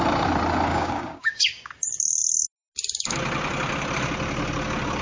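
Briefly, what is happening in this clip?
Truck engine sounds running in several edited sections, with birds chirping.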